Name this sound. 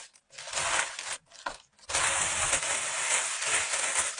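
plastic bag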